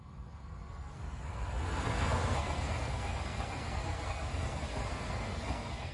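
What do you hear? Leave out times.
E956 ALFA-X test Shinkansen passing at high speed.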